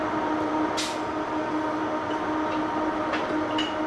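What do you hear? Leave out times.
An EF63 banking locomotive eases up to the front of a standing 189-series express to couple, over the steady electric hum of the standing train equipment.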